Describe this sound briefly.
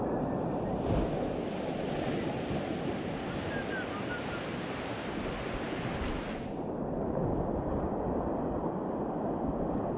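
Rushing whitewater of river rapids, heard close up through a helmet-mounted GoPro with wind buffeting the microphone.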